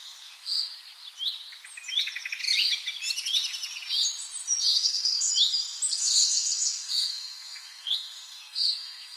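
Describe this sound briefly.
Songbirds singing: many overlapping short high chirps and trills.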